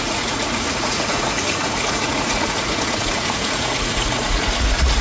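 Heavy rain falling steadily, with water gushing from a roof downspout into a plastic bucket. A brief low thump comes near the end.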